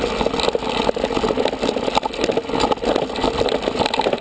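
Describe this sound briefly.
Merida O.Nine Team mountain bike riding over a rough forest trail.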